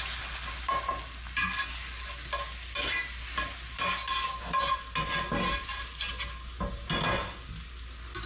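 Egg frying in butter in a cast-iron skillet, sizzling steadily, while a metal fork stirs and scrapes it, with irregular clinks and scrapes of the fork against the pan.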